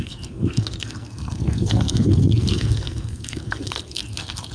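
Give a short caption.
Bare hands digging and scooping wet mud, with squelching and dripping water and scattered small clicks.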